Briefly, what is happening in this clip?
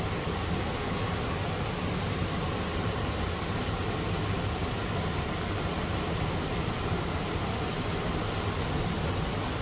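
Muddy floodwater of a river in flash flood rushing and pouring over a curved weir.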